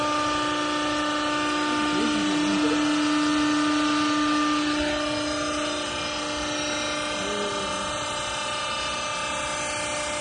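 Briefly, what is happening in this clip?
Hydraulic power unit of a vertical used-clothes baler running with a steady hum while the machine goes through its cycle.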